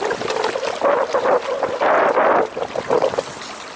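Water rushing and splashing against the hull of a Beneteau First 20 sailboat under way, in uneven surges that ease off near the end.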